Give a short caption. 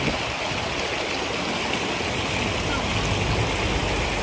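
Steady rushing of moving water.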